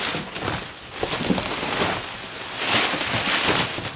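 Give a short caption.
Plastic packing sheeting crinkling and rustling as it is pulled out of a large cardboard box, with knocks of cardboard among it.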